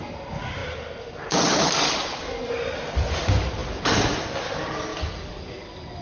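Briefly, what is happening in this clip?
Loud thuds and bangs echoing in a bare tiled room.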